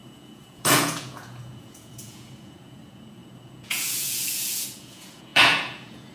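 A spray hissing steadily for about a second, midway through, with short sharp bursts of noise before and after it.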